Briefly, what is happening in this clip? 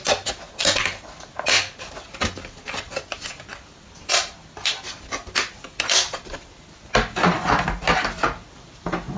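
Plastic bottom housing of a Panteon GS270P gaming keyboard clicking and knocking as it is prised loose and lifted off, in scattered sharp clicks.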